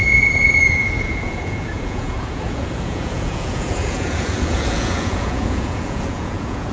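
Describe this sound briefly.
Steady city street traffic noise.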